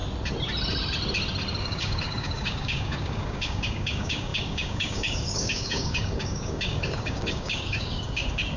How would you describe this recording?
Little Egrets and Herons nest on the Island. The Egrets make the strange, deep, wobbling gurgling sounds. The rhythmic call is Heron chicks in the nest. Recorded with a Roland R-07.